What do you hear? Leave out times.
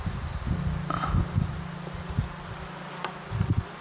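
A flying insect buzzing close to the microphone, its low drone coming and going.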